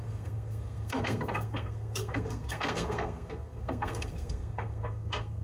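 Metal clunks and rattles from a 12,000 lb winch being shifted and bolted onto its steel mounting bracket, a handful of knocks between about one and five seconds in, over a steady low hum.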